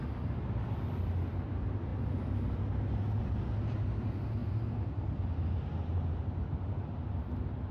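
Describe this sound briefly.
Steady low rumble of outdoor background noise, even throughout and strongest in the low end.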